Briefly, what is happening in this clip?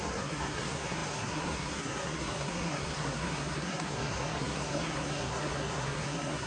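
A steady low rumble with a faint hum under it, unchanging throughout.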